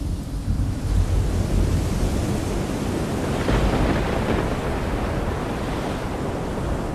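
Stormy sea ambience of waves and wind: a steady rushing noise that swells a little around the middle.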